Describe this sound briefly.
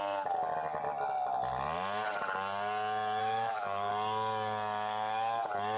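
Stihl 070 two-stroke chainsaw running at high speed while ripping a log lengthwise.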